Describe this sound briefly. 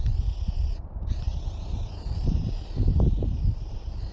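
Aerosol spray-paint can hissing in long passes.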